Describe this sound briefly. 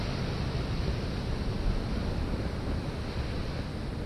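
Wind buffeting the microphone over the steady wash of surf breaking on the rocks at the foot of a sea cliff.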